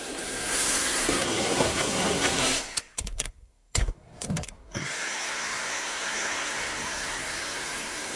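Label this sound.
vacuum cleaner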